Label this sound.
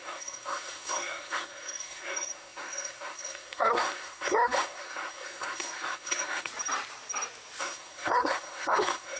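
dog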